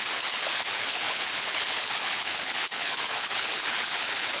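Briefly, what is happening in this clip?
Steady heavy rain, with many small drops ticking on a nearby surface.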